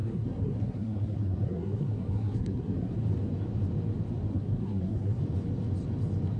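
Airbus A320 cabin noise on final approach: a steady, loud low rumble of engines and airflow, with a faint steady hum above it.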